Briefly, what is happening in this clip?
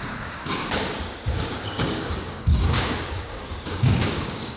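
Squash rally.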